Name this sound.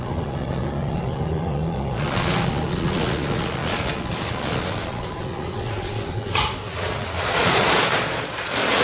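footsteps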